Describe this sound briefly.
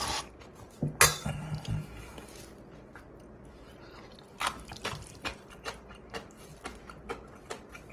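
Close-up eating sounds.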